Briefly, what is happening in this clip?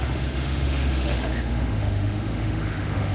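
Supercar V8 engines running at low speed among a crowd.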